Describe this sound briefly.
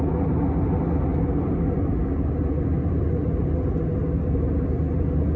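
Steady cabin noise inside an Airbus A321 airliner in cruise: a constant rush of airflow and engine drone, heaviest in the low end and unchanging throughout.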